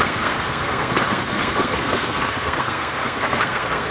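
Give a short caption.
Wind buffeting the microphone of a moving motorcycle: a steady, rough rushing over a low road rumble.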